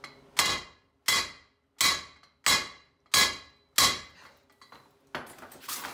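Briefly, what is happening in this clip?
Seven sharp metal-on-metal blows, evenly spaced and ringing, from a steel pipe slid over a 2004–07 Nissan Titan rear axle shaft being driven down to press the rear wheel bearing on. The bearing is not yet fully seated, about a quarter inch short.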